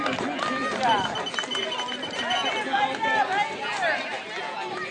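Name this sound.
timing system beep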